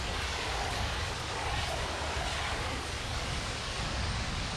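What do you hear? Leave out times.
High-pressure washer lance spraying water onto a trailer's tarpaulin curtain side: a steady loud hiss of the jet with the rumble of the running pump.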